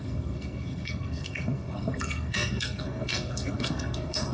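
Spoon and dishes clinking, with scattered small clicks and cracks of crab and shrimp shells being picked apart by hand. The sharpest clink comes about halfway through.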